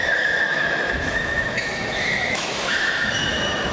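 Background noise of a crowded indoor sports hall, with a steady high whine running through it and a few faint knocks.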